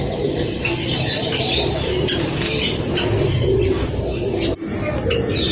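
Java sparrows chirping, a string of short, high calls from several birds.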